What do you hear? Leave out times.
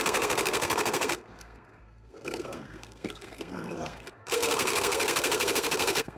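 A chopped-down RPD belt-fed light machine gun in 7.62×39 with a Dead Air Wolverine PBS-1 suppressor, firing two long bursts of rapid, evenly spaced shots.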